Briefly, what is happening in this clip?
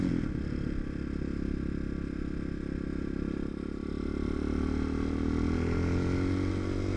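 TaoTao TBR7 motorcycle's single-cylinder engine running under way.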